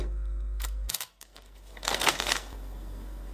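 A low hum cuts off about a second in. About halfway through comes a short, loud rustle of a foil potato-chip bag being handled.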